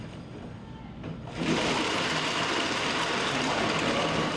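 Electric go-kart's DC motor (D&D ES-10E-33) spinning up and driving the rear axle through its chain with the rear wheels off the ground: a steady electric whir mixed with chain noise that comes in suddenly about one and a half seconds in and holds.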